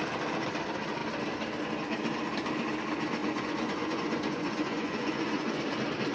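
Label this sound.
milling machine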